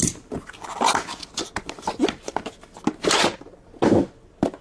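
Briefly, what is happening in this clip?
Plastic shrink-wrap being torn and crinkled off a hockey card box, with irregular sharp crackles and clicks as the metal tin and a plastic-wrapped card pack are handled.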